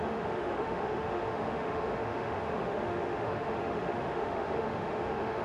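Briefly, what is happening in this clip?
Steady rushing noise with a faint, even hum, unchanging throughout, with no distinct clicks or knocks from the clamp being handled.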